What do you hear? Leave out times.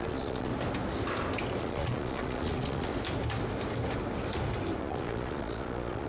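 A cloth wiping and rubbing the plastic door liner and shelf rails of a refrigerator during cleaning, with irregular small clicks, taps and scrapes.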